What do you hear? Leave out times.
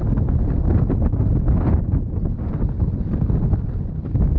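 Wind rushing over the microphone of a mountain bike's camera during a fast descent on a dirt trail, with the rumble of the tyres and many knocks and rattles of the bike over bumps.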